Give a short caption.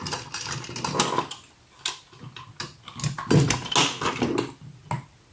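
Irregular small clicks, knocks and rattles of a mostly metal Siku 1:32 Brantner three-axle tipper trailer model being handled and tilted by hand.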